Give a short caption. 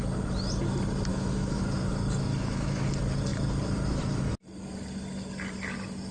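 Outdoor ambience dominated by a steady low mechanical hum, with a few short rising chirps.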